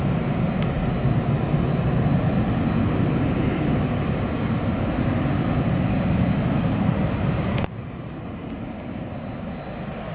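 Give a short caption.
Boeing 737-300's CFM56-3 jet engines running at low power on the runway.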